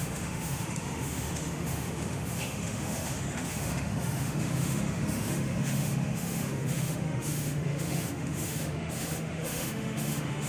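Aerosol spray paint can hissing as paint is sprayed onto a car's plastic bumper, over a steady low drone.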